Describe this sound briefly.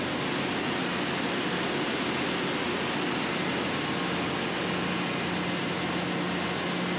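Steady engine-room noise from the ship's running auxiliary diesel engine and diesel power pack: a constant low hum under a broad, even rush.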